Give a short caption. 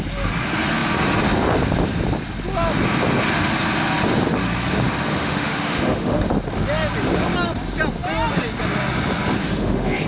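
A minibus engine running as the bus is being pushed out of mud where it is stuck.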